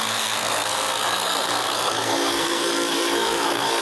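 Two DeWalt 20V brushless impact drivers, the DCF850 Atomic and the DCF887, hammering 1/4 by 6 inch structural screws into lumber with a steady, rapid rattle of impacts. One finishes partway through while the other keeps hammering.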